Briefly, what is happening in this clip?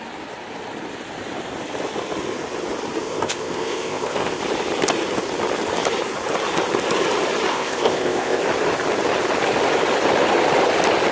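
Skateboard wheels rolling on asphalt, a steady rushing roar with wind on the microphone, growing steadily louder as the board gathers speed, with a few sharp clicks from the board.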